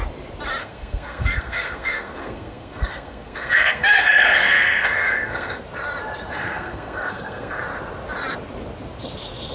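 Ravens calling faintly: a few short calls, with one longer call about four seconds in that is the loudest.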